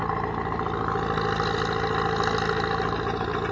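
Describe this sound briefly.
Diesel engine of a tracked Massey Ferguson tractor running steadily while it works a rotavator, growing gradually louder as it comes closer.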